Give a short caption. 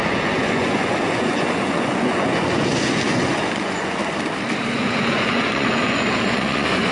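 Tatra Phoenix heavy truck's diesel engine running steadily as it drives.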